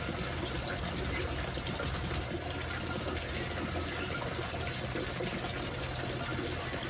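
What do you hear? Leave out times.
Steady sound of falling, splashing water, with a few brief, faint high chirps from small birds.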